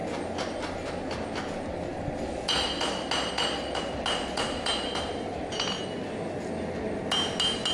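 Hand hammer striking a hot 1095 steel knife blank on an anvil, each blow with a ringing clink. About nine blows come at roughly three to four a second from about two and a half seconds in, then a pause, then about five quicker blows near the end, all over a steady background rumble.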